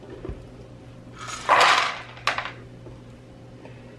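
Plastic chute lid of a Mueller hot-air popcorn popper being gripped and lifted: a short scraping rustle about one and a half seconds in, then a sharp click.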